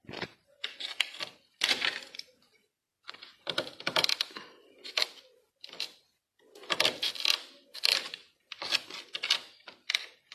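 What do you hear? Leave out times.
Thick, snow-like freezer frost being scraped and broken away from the freezer walls by hand.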